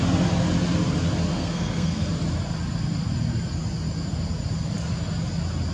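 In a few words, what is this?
engine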